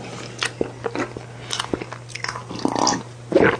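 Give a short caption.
Close-miked eating of a layered chocolate cake: chewing and crunching in short irregular mouthfuls, with spoon sounds as he digs into the cake. A steady low hum runs underneath.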